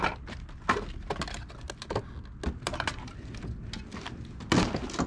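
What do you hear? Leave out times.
Debris in a dumpster being handled and shifted: a string of irregular knocks, cracks and clatters.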